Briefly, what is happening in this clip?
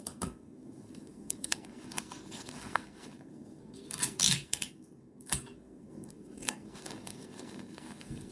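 Lined notebook paper tearing and crinkling in short, irregular rips.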